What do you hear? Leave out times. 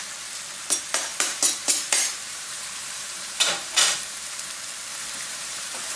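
Chopped bell peppers and chilies going into a hot skillet of sofrito and being stirred with a wooden spoon: a steady frying sizzle.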